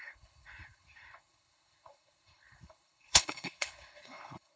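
Crows cawing several times in quick succession, then, about three seconds in, the sharp crack of a shot from a Rapid HM1000X PCP air rifle, followed about half a second later by a fainter sharp knock.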